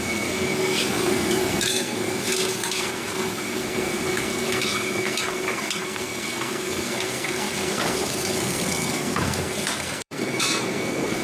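Squid, green beans and tofu sizzling as they are stir-fried in a wok, with a metal spatula scraping and clacking against the pan many times. The sound drops out for an instant about ten seconds in, then goes on.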